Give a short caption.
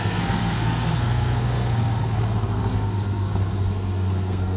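Heavy diesel engines of earthmoving machinery running under load, the deep engine note rising and falling in pitch several times as the machines work.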